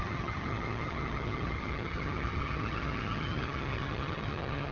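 An engine running steadily, a low hum with a high whine over it that rises slightly in pitch midway.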